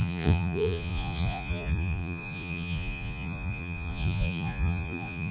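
Night insects chirring: a steady high-pitched trill with three short, louder, pulsing buzzes about a second and a half apart.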